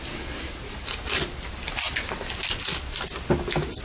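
Clear plastic tape being handled and pressed down over wires and a small circuit module on a tabletop: a scattered string of short crinkles and taps.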